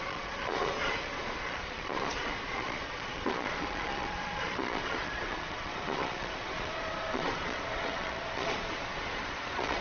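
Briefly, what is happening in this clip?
JR East 719 series electric train running over jointed rail.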